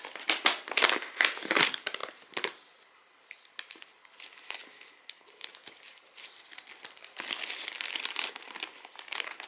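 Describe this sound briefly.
Packaging being handled: a crinkly plastic bag and a paper sheet crinkling in the hands.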